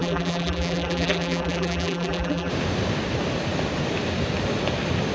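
Steady rushing noise of running water from a stream, blended with a lit gas camping stove's burner, with a few faint clicks of a knife cutting mushrooms over a cooking pot.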